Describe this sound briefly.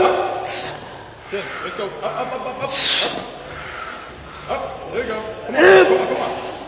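A man grunting and exhaling hard as he strains through heavy reps of incline bench press on a Smith machine.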